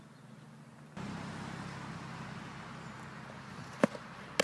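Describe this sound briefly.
Fastpitch softball pitches to a catcher.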